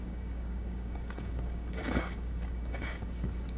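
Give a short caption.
Close-up eating sounds of spaghetti carbonara.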